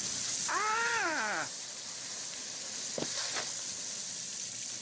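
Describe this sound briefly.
Steady hiss of water spraying from a garden hose.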